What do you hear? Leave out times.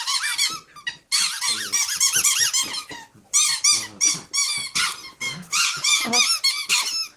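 Rubber squeaky dog toy squeaking over and over in fast, high-pitched runs with brief pauses, as a Sheltie puppy bites and tugs at it.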